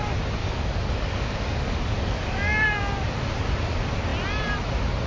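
Black domestic cat meowing three times, each meow rising then falling in pitch, the last one shorter and fainter. A steady waterfall rush runs underneath.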